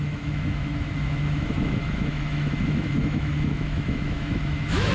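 FPV racing drone's brushless motors spinning at idle after arming, a steady hum. About five seconds in they are throttled up for take-off: the motor whine rises sharply, dips and climbs again.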